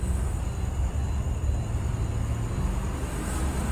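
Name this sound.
rumble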